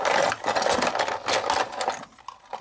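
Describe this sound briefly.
Irregular metallic clinks and clatter of small hand tools being handled on a workbench, in bursts with short pauses between.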